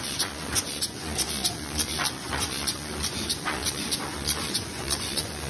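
YZFM-800SA automatic thermal film laminating machine running with a steady mechanical noise and an even clicking about three times a second.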